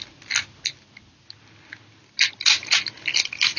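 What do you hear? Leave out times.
Plastic 3x3 speed cube being turned fast by hand: quick runs of clicking, clacking layer turns separated by short pauses.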